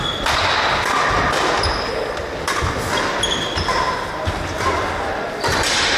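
Sharp cracks of badminton rackets striking the shuttlecock during a rally, several spread over the stretch, the strongest about half a second in and about five and a half seconds in. Between the hits, sports shoes squeak and feet thud on the hall floor.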